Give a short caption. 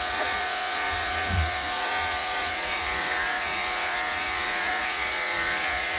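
Electric dog grooming clippers with a #5 blade running steadily with a constant buzzing hum, clipping a Yorkshire Terrier's coat.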